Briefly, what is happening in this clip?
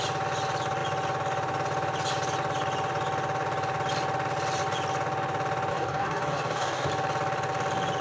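A cine film projector running: a steady mechanical whirr of unchanging pitch, with scattered crackles and clicks.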